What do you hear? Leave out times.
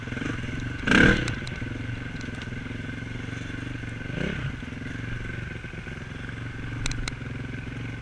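Enduro motorcycle engine running as it is ridden, revving up and back down a couple of times, with clattering.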